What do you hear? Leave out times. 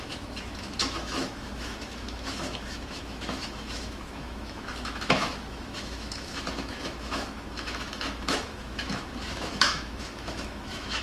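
Jackabee puppies shifting and scratching about in a cardboard box lined with a burlap sack: irregular light knocks, scrapes and rustles.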